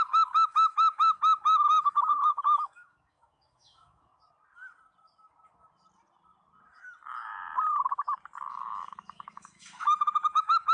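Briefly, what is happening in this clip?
Zebra dove (perkutut) singing its rapid rolling coo.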